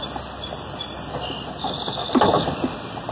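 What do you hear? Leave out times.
Scattered light knocks and clinks of hand work on the truck.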